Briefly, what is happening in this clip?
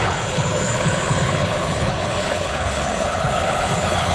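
Large scale RC model of a Lama helicopter in flight: the rapid chop of its rotor blades under a high whine from its drive, the pitch sliding as it flies past.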